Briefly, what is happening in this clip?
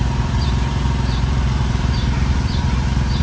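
Rural outdoor ambience: a steady low rumble.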